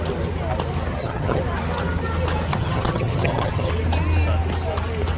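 Footsteps on wet concrete pavement, short scattered steps, with the indistinct chatter of a crowd of people walking nearby.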